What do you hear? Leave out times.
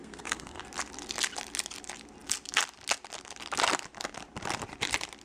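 Foil wrapper of a baseball card pack being pulled open and crumpled by hand.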